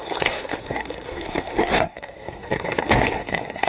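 Christmas wrapping paper crinkling and rustling as a present is unwrapped, in irregular bursts, the loudest about three seconds in.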